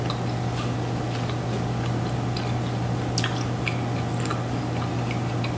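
Closed-mouth chewing of a bite of pretzel dog: faint, scattered wet mouth clicks over a steady low hum.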